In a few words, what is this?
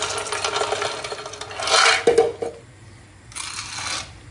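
peanuts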